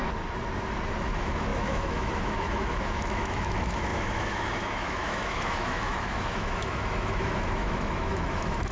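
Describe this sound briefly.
Holden VR Commodore ute's V6 engine and tyre noise heard from inside the cabin, a steady drone while cruising at around 2,000 rpm and slowly easing down from about 80 km/h. The engine is running on a swapped-in VN V6 automatic engine computer.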